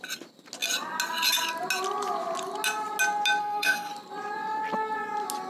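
Metal cutlery clinking and scraping on a ceramic plate while eating, in sharp uneven clicks. Behind it, from about half a second in, long held chanted notes carry faintly from a mosque loudspeaker: the pujian praises sung before the maghrib call to prayer.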